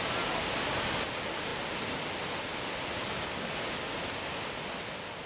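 Shiraito Falls, a wide curtain of many thin cascades, pouring onto rocks and into a pool: a steady rush of falling water. It drops a little about half a second in and fades toward the end.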